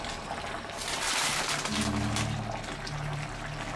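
Steamed fish and cracker broth simmering in a frying pan. A louder wet hiss and slosh comes about a second in as a wooden spatula moves through the liquid.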